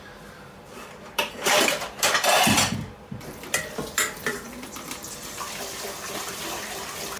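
Stainless steel bowl and other kitchenware clattering loudly in a rattling crash about one and a half seconds in, lasting a second and a half. Quieter handling follows, with a steady rushing sound and light clicks as the bowl is tipped over a clay donabe pot near the end.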